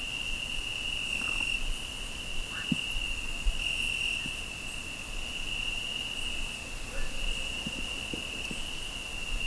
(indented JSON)
{
  "title": "Via Campagna Sud, Sassetta LI, Italia - Midnight @ Pian delle more",
  "date": "2018-09-21 23:45:00",
  "description": "B&B after dinner, crickets, birds, dogs.\nRecorded with a TASCAM DR-05 (with some noise because handheld - sorry)",
  "latitude": "43.13",
  "longitude": "10.65",
  "altitude": "179",
  "timezone": "Europe/Rome"
}